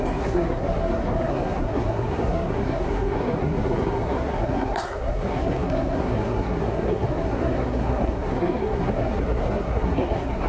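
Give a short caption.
Semboku 7020 series electric train running at speed, heard from inside the passenger car: a steady rumble of wheels on rail with a steady hum and a few brief knocks from the track.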